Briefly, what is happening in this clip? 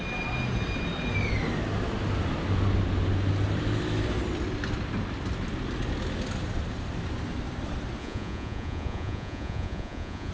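Steady loud rushing noise, most likely a handheld electric blower running continuously.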